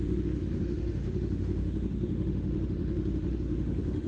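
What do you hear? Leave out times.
Yamaha R1 60th Anniversary's crossplane inline-four with an Austin Racing exhaust, heard from the saddle over heavy wind rush as it slows from highway speed.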